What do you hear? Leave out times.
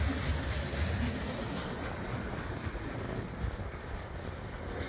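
A train rolling past: railroad cars with their wheels clattering over the rails, over a steady deep rumble.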